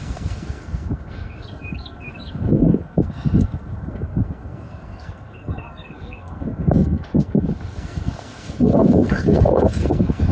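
Small birds chirping faintly, two short runs of calls a few seconds apart. Several low rumbling bursts of noise on the microphone, loudest near the end.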